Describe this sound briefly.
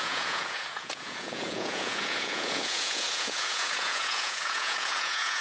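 Continuous scraping hiss of a rider's edges sliding and carving over packed snow during a fast descent, with wind buffeting the microphone in gusts that come and go.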